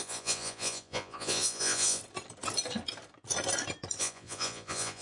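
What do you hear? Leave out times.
Plastic toy dishes, cups and toy food from a children's kitchen playset clattering and clinking against each other and the table as they are handled, in quick irregular knocks.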